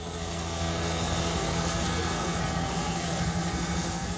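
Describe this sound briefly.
John Deere 1025R compact tractor's three-cylinder diesel engine running steadily while it drives a PTO-powered lawn sweeper through leaves.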